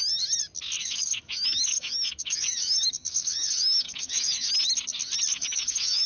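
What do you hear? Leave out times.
Bird-lure (pikat) track for small wild birds.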